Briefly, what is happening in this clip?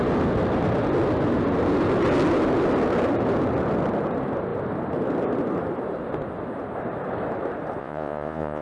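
Blue Angels F/A-18 Super Hornet jet noise as the jets fly past.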